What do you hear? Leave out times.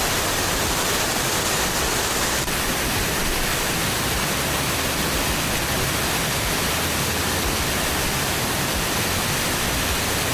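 Steady rush of falling water from a waterfall.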